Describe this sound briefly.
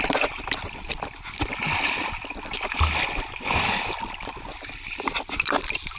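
Underwater sound picked up by a submerged camera: a steady watery hiss with scattered clicks and crackles.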